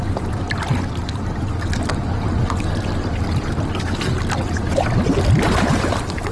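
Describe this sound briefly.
Water sloshing and splashing around a small boat.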